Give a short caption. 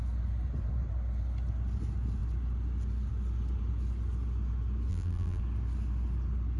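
A vehicle engine running steadily, a deep low drone with an even rumble over it.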